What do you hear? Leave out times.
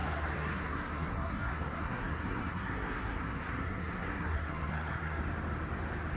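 Steady road noise from inside a moving car: a low engine hum under tyre rumble.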